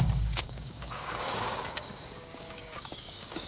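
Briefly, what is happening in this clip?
Sheep bleating several times, short wavering calls.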